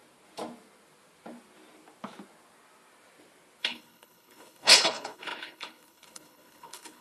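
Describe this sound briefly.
A wooden block knocking on a drift set in a drill press quill's slot, to drive out a jammed Morse taper arbour. The knocks are sharp and irregularly spaced.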